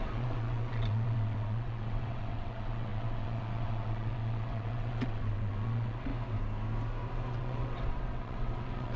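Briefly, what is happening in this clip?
John Deere 6140M tractor engine running steadily under load while pulling a duck-foot field cultivator, heard from inside the cab as a continuous low drone.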